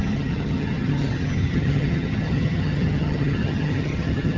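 Amtrak passenger train's stainless-steel coaches rolling past, a steady, loud rumble of wheels on the rails.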